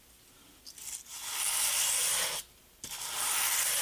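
A wire brush scraped along a strip of painted thick watercolor paper in two long strokes, roughing up its surface.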